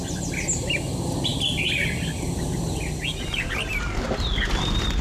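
Caged red-whiskered bulbul singing in short, quick chirping phrases, with a few falling whistled notes in the second half.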